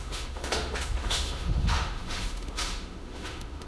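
Footsteps walking at a steady pace, about two steps a second, with a heavier thump about two seconds in.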